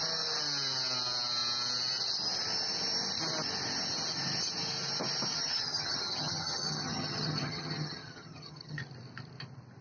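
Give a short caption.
Handheld angle grinder with a cut-off disc cutting steel angle bar, its motor whine repeatedly dipping in pitch under the load of the cut and picking up again.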